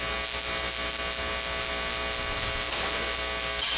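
Low, steady electrical mains hum with no speech over it, and a brief faint click near the end.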